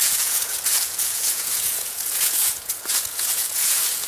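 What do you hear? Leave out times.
Footsteps running through dry fallen leaves: a dense, continuous crunching and rustling.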